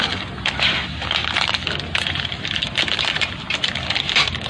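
Irregular light clicks and ticks of small metal engine parts and hand tools being handled during a motorcycle cylinder-head rebuild, with a sharper click near the end.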